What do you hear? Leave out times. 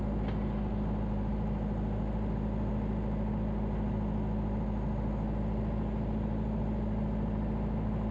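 Tractor engine running at steady revs close by.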